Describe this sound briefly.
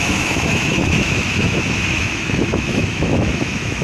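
Wind rushing and buffeting over the microphone on a moving motorcycle, with the motorcycle's engine and road noise underneath.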